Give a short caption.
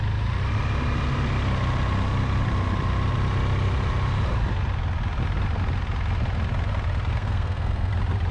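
Motorcycle running on the road, a steady low engine and wind rumble.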